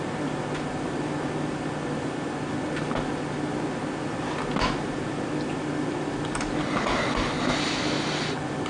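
About half a dozen scattered computer mouse clicks over a steady low room hum. The loudest click falls about midway, and a quick run of three clicks comes near the end.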